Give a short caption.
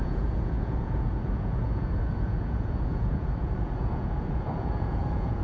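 Shinkansen train's running noise heard inside the passenger cabin: a steady low rumble with faint whining tones that slowly fall in pitch as the train slows.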